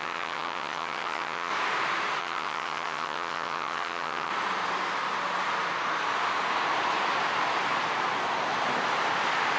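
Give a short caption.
Steady rushing noise of jet engines at an airport, even in level throughout.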